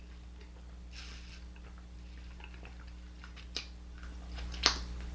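Low steady hum with two sharp clicks, near four and five seconds in, the second much the loudest.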